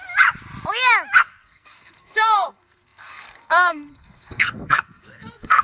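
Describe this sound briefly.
Small dog barking repeatedly: about ten short, sharp, high barks at irregular intervals.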